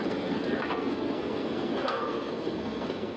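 Freight train of hopper cars rolling past on the tracks: a loud, steady rumble and rattle, with a very brief dropout just after the start.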